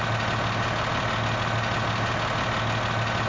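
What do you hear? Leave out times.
Concrete mixer truck's diesel engine running steadily with an even low drone.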